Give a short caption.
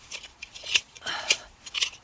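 Irregular crisp crunches and clicks of dry leaves and soil being disturbed close to the microphone.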